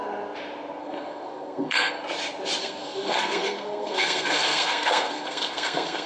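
Small metal fittings clinking and a plastic packet crinkling while parts for a concealed shower valve are handled, with a sharp click about one and a half seconds in.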